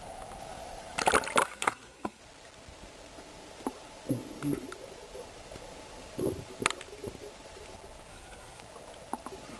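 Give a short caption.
Muffled water sounds of a camera held underwater while snorkeling: sloshing and gurgling around the camera.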